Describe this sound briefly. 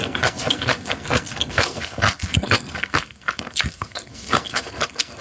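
Close-miked mouth sounds of eating spicy napa cabbage kimchi with white rice: wet chewing and crunching in quick, dense clicks, with slurping sips of bean sprout soup from a glass bowl.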